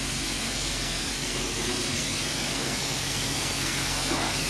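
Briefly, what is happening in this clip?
A few light clicks over a low background.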